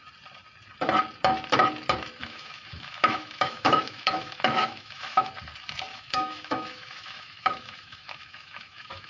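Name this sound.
frying food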